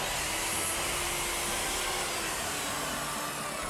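Electric compound miter saw running and cutting through a wooden board, a loud, steady whirring of motor and blade that starts abruptly.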